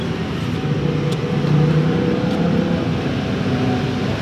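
A motor vehicle's engine running nearby: a steady hum with pitched lines that swells about one and a half seconds in and then eases. A few faint clicks come from training wire being handled around a bonsai branch.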